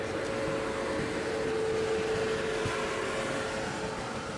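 Electric-locomotive-hauled passenger train rolling past close by on the next track. Its rumble swells to a peak about two seconds in and eases off, over a steady hum.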